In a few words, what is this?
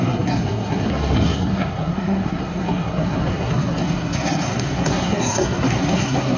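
bulldozer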